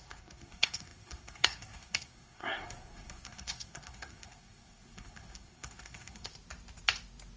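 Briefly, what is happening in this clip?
Typing on a computer keyboard: a quiet run of irregular keystroke clicks at an uneven pace.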